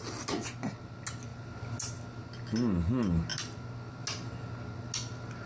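Eating sounds close to the microphone: scattered sharp clicks and smacks, with a short two-part hummed "mm-mm" about two and a half seconds in.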